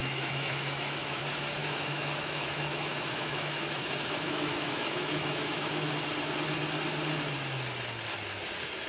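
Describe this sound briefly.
Sectioned Rolls-Royce Merlin 25 V12 aero engine, cylinder heads off, being turned over from its control box for a demonstration: a mechanical whir that starts abruptly with a hum rising to a steady pitch.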